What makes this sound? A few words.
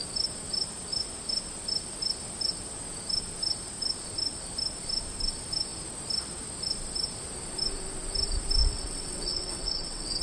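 cricket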